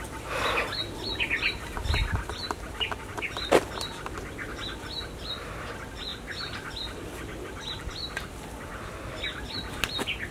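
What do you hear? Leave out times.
Dry, fibrous palm-trunk material being torn apart and crumbled by hand: irregular rustling and crackling with sharp snaps.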